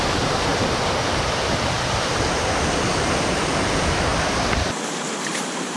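Whitewater rapid rushing over rock ledges, a loud, dense rushing noise. About four and a half seconds in it cuts off abruptly to the quieter sound of moving river water.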